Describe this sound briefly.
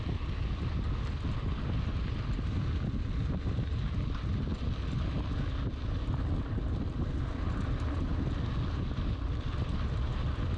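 Heavy wind rumble on the microphone of a camera carried on a moving mountain bike: a loud, steady low buffeting with a rushing hiss over it.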